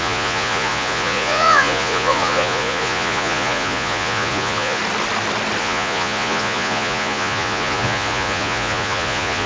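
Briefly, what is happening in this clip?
Steady rush of river water running.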